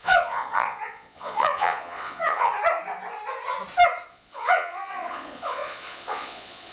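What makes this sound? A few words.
dog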